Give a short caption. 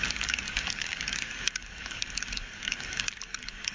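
Heavy rain spattering and crackling against a GoPro Hero3's camera housing on a moving motorcycle, a dense steady patter of countless small drop hits over wind and wet-road noise.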